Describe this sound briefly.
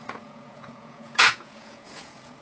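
Scattered sharp clicks and knocks from hands working a brass fitting and plastic pipes on an electric water heater's inlet.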